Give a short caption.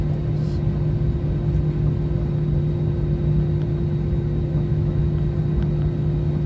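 Steady airliner cabin drone: engine and airflow noise with a constant low hum that does not change.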